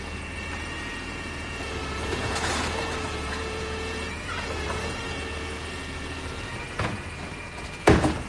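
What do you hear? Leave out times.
Labrie Minimax automated side loader garbage truck idling while its hydraulic arm whines steadily, grabbing, lifting and tipping a recycling cart.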